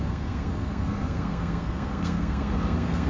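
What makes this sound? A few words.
vehicle engine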